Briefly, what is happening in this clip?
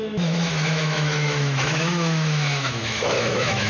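Lada 2101 rally car's four-cylinder engine revving hard, the pitch repeatedly climbing and dropping with gear changes and throttle lifts.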